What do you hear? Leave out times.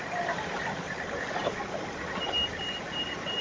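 Forklift running and moving about at close range, with two spells of rapid warning beeps from its alarm and a few sharp metal knocks.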